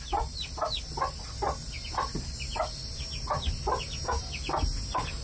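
Hens clucking: a steady run of short clucks, about two or three a second.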